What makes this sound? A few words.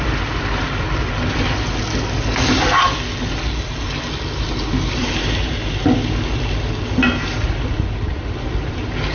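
frying pan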